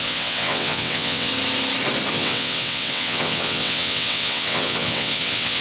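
Automatic pail-handle wire forming machine running, with a steady high hiss and a clack about every second and a half as its tooling cycles.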